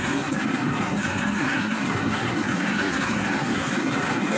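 A steady low rumble, unchanging throughout.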